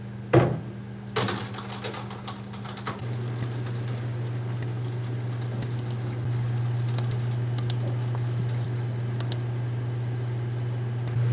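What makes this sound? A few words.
computer keyboard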